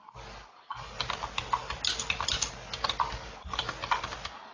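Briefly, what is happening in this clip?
Typing on a computer keyboard: quick runs of key clicks with short breaks, over a low hum that starts and stops with the typing.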